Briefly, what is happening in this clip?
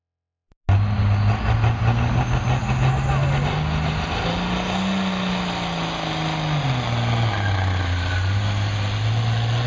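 John Deere farm tractor's diesel engine running hard under full load as it drags a weighted pulling sled.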